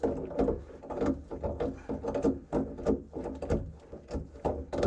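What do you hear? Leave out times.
Irregular knocks and thunks from work under a kitchen sink: gloved hands clearing grease from the drain pipe into a plastic bucket.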